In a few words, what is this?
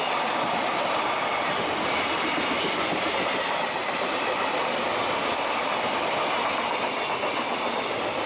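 freight train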